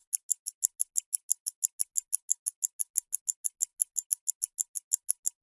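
Mechanical watch movement ticking fast and evenly, roughly six crisp high ticks a second. It stops abruptly near the end and gives way to a faint hiss with a steady high tone and a softer tick about every half second.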